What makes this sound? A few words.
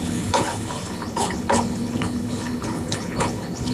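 stirring pan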